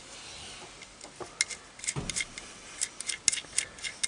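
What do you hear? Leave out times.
Small metal parts of an ATV starter motor's brush holder, its terminal bolt and washers, clicking and clinking as they are handled and fitted by hand. A few single ticks.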